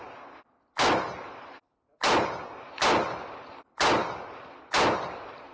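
M1 Garand firing .30-06 M2 ball ammunition: a string of sharp rifle shots about a second apart, six in all counting one right at the start, each trailing off over about half a second.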